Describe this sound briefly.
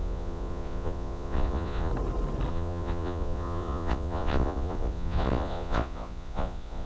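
Steady road and engine noise from a moving car.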